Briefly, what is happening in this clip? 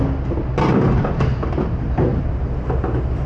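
Stainless-steel hotel pans knocking and scraping against each other and the metal sink as they are scrubbed in soapy water, with irregular clanks over a steady low hum of kitchen machinery.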